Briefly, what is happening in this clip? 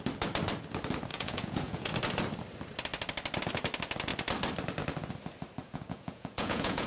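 M2HB Browning .50-calibre heavy machine gun firing long bursts of rapid automatic fire, broken by several short pauses.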